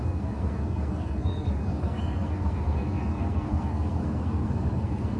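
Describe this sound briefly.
Birds calling over a steady low rumble.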